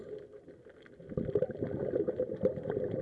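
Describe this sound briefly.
Scuba diver's exhaled bubbles from the regulator, heard underwater.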